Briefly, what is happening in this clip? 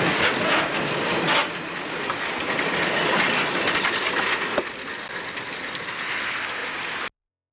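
Passenger coaches of a train rolling past, their wheels clicking over the rail joints in a steady clickety-clack.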